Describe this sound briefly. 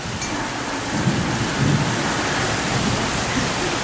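Heavy rain pouring steadily onto a palm-thatched roof and a wooden dock.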